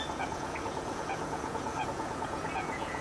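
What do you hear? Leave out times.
Lakeshore wildlife: scattered short bird chirps over a faint, fast, steady pulsing trill.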